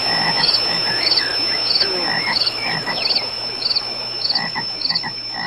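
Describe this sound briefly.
Chorus of frogs calling, many short repeated croaks and peeps, with a thin steady high tone through the first two-thirds.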